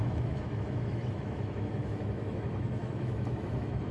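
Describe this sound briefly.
Cabin sound at the rear of a 2004 Neoplan AN459 articulated bus, its Caterpillar C9 diesel engine running with a steady drone.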